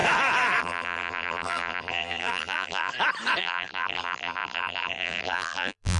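Loud, hearty laughter that starts as a steady cackle and turns into choppy, breathless giggling from about two and a half seconds in. It cuts off suddenly near the end.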